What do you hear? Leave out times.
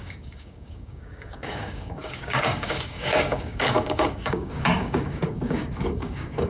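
Hand work on a tractor engine: a rubber air-intake duct is pulled free and handled, with rubbing and scraping and a string of sharp knocks and clunks against plastic and metal parts.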